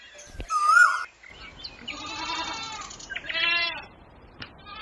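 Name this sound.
goat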